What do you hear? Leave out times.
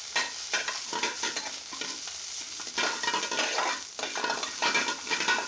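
Spinach and onion sizzling in hot oil in an aluminium frying pan as a metal spoon stirs it, with frequent clinks and scrapes of the spoon against the pan.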